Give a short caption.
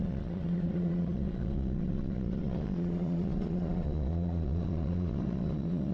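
Nitehawk street sweeper truck on an Isuzu cabover chassis running while it sweeps: a loud, steady drone holds at one pitch, with a deeper engine rumble rising and falling underneath as the truck moves.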